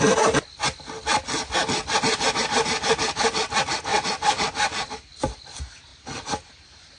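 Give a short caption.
Wood being sawn by hand in several bouts of quick, even back-and-forth strokes, with short pauses between bouts.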